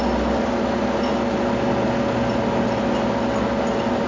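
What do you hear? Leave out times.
A steady background hum.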